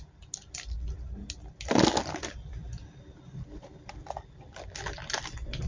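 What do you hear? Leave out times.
Plastic bags and sweet wrappers crinkling and rustling as they are handled, with scattered clicks and light knocks.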